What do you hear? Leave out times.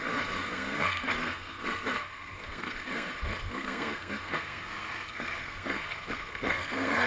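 Dirt bike engine revving up and down under hard riding over rough trail.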